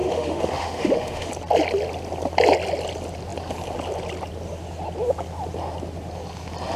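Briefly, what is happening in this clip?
Water gurgling and sloshing against a float tube, in many small irregular splashes over a steady low hum.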